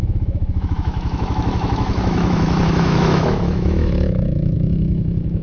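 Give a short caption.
Royal Enfield Himalayan's single-cylinder engine running under load as the bike climbs a rough dirt trail, heard from the rider's seat.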